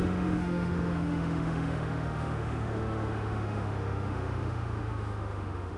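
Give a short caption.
Bajaj Pulsar RS 200's single-cylinder engine through its stock exhaust, first falling in pitch as the bike slows off the throttle.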